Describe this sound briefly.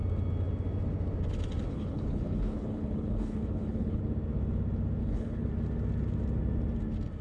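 Cabin sound of a Daewoo FX116 coach's rear-mounted Doosan DL08S inline-six turbodiesel running steadily at road speed, with road and tyre noise.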